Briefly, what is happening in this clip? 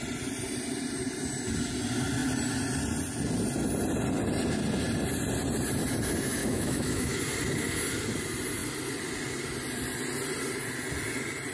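Small model-jet turbine in a Pichler L-39 Albatros RC model idling on the ground.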